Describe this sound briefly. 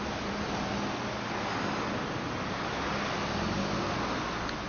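Honda Fusion 250 scooter's single-cylinder four-stroke engine idling steadily through an aftermarket Real Speed Helix stainless slip-on muffler.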